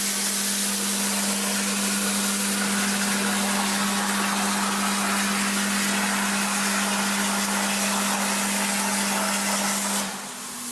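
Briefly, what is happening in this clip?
CNC plasma cutter cutting 2 mm mild steel sheet.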